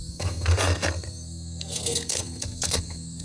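Metallic clicks and rattles of .38 Special wadcutter cartridges being pressed one at a time into the magazine of a Smith & Wesson Model 52-2 pistol. A cluster of clicks comes about half a second in, followed by several single clicks.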